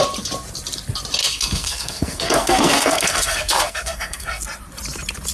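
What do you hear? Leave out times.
A puppy lapping from a water bowl: a run of short wet clicks.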